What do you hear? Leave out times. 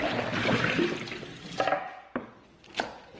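Kitchen faucet running into a stainless steel sink as bok choy is rinsed under the stream.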